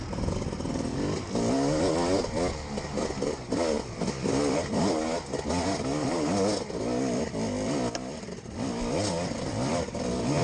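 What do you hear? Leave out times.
Off-road dirt bike engine revving up and down without pause on a steep rocky climb.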